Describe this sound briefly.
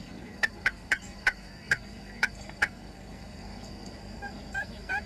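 Turkey calling.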